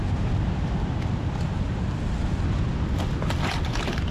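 Wind buffeting the microphone as a steady low rumble, with dry leaf litter rustling and crackling in a few quick bursts in the last second and a half as a mushroom is pulled from the forest floor and handled.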